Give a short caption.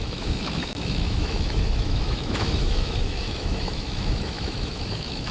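Mountain bike riding fast down a dirt trail: wind buffeting the camera's microphone over the rumble of tyres on the ground and the bike rattling, with a few sharp knocks from bumps.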